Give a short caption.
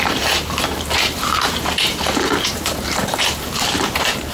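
A person biting kernels off a cob of boiled corn and chewing, making many short, irregular mouth clicks.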